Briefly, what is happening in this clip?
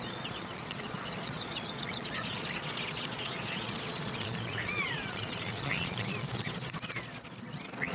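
Songbirds singing in the evening.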